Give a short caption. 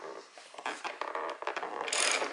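Hand ratchet clicking in short, irregular strokes as bolts are worked loose on a motorcycle, with small metallic clinks and handling noises between strokes.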